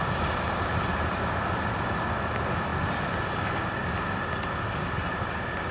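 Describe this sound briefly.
DR1A diesel multiple unit running past and pulling away: its diesel engines and wheels on the rails, with a steady high whine. The sound fades steadily as the train recedes.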